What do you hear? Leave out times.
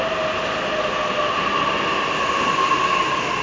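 Container freight train behind an EF65 electric locomotive rolling through a curve: steady rail noise with a high squeal from the wheels that slowly sinks in pitch.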